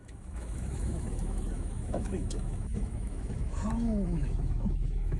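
Steady low rumble of a vehicle driving off-road, heard from inside the cab, starting about half a second in, with a voice exclaiming over it.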